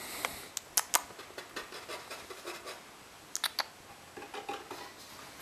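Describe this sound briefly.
Irregular scratching and sharp metallic clicks from a hand moving against a wire-mesh cage and handling the camera.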